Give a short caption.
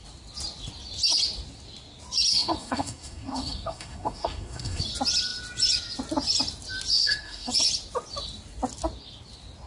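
Hens feeding.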